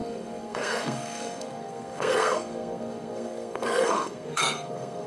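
Chef's knife slicing through a peeled avocado half and meeting a plastic cutting board, about five separate cuts, each a short knock and scrape.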